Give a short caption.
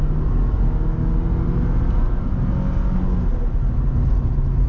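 Porsche 944 S2's 3.0-litre four-cylinder engine heard from inside the cabin, accelerating hard up through the gears.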